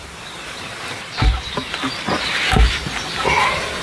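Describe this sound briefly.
Scattered sharp wooden knocks as cut logs and poles are handled and set down on the ground.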